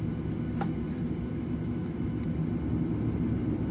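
Boeing 737-800's CFM56-7B engines heard from inside the cabin as a steady low hum, with several held tones, while the airliner taxis. A single sharp click comes about a second in.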